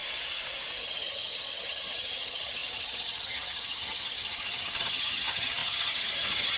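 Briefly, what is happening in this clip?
Bachmann electric model locomotive running around its track pulling a train of cars.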